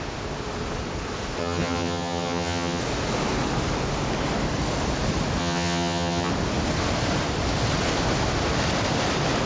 頭城鎮外澳里, Yilan County - Sound of the waves
On the coast, Sound of the waves, Very hot weather
Zoom H6+ Rode NT4
7 July 2014, ~13:00